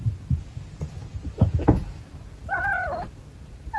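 A four-week-old kitten mewing twice: a longer, wavering mew about two and a half seconds in and a shorter one near the end. Soft low thumps come earlier from the kittens scrambling on a fluffy blanket.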